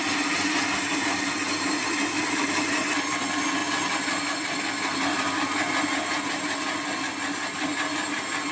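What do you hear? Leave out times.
Band sawmill cutting lengthwise through a hardwood acacia beam: a steady motor hum under the hiss of the band blade in the wood.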